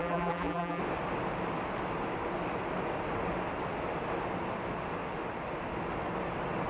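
Very heavy tropical rain pouring steadily, a continuous even hiss of rain falling on the garden and on the porch roof overhead, with water running off the roof. It is as hard as it rains there.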